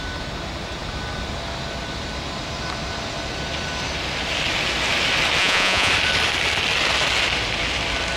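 Steady outdoor city background rumble. About halfway through, a hiss swells up for about three seconds and then drops away quickly.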